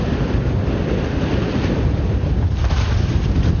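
Wind buffeting the microphone outdoors, a loud, uneven low rumble.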